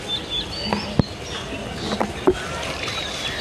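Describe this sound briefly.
Small birds chirping and calling continuously in short rising and falling notes, with a few sharp clicks and knocks.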